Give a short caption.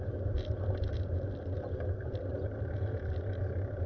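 Steady low rumble and road noise from the moving vehicle carrying the camera, with scattered light clicks and rattles.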